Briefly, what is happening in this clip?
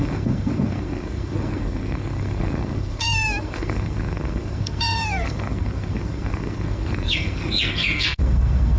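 A tabby kitten meowing again and again.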